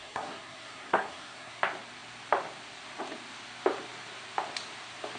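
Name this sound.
footsteps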